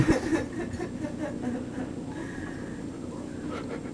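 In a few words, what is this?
breathing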